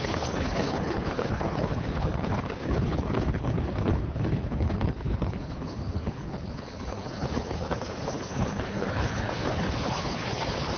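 Exposed stern-mounted engine of a Thai-style longtail boat running hard at speed, a loud steady engine noise mixed with rushing wind and water.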